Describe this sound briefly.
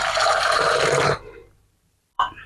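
Milk mixed with a homemade protein-flour drink mix poured in a long splashing stream from a steel tumbler into a steel bowl.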